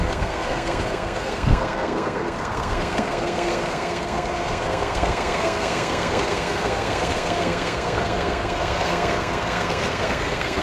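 A DIY electric outboard motor (a 9000-watt build on a 6S battery) driving a stand-up paddle board under throttle: a steady motor and propeller whine over the rush of prop wash and water. There is a knock about one and a half seconds in, and the sound drops off sharply at the very end.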